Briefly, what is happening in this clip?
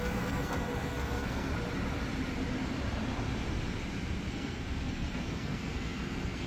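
Siemens Vectron electric locomotive of class 386 passing at the head of a freight train, with the steady rumble of wagons rolling on the rails.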